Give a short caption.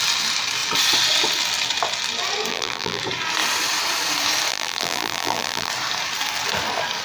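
Semolina (sooji) batter sizzling in hot oil as it is spooned into the cups of an appam pan.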